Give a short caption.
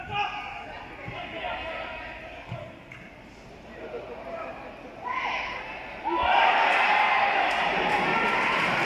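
Football match heard from the stands: intermittent shouting voices and sharp thuds of the ball being kicked, echoing around a large stadium.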